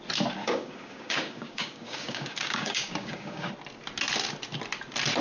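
Irregular sharp clicks and light knocks of a live lobster's hard shell being handled, with the loudest cluster near the end.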